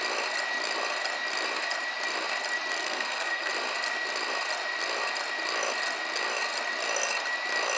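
Handheld electric mixer running steadily with a high, even motor whine, its beaters whipping egg whites to stiff peaks in a bowl.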